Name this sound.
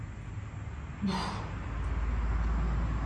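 breathing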